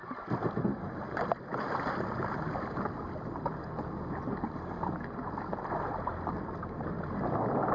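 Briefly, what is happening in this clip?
Water splashing and sloshing against the side of a jet ski as a hooked marlin thrashes alongside, with wind on the microphone.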